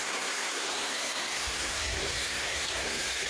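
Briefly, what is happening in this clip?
Small waterfall cascading down a sloping rock face.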